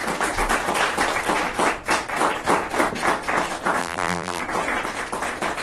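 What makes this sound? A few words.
audience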